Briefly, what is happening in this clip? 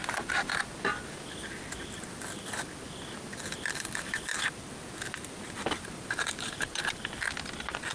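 Kitchen knife scraping the seeds and pith out of hollowed green bell peppers.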